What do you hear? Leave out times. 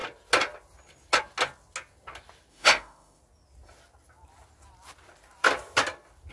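Aluminium stepladder clanking and rattling as it is opened and set in place.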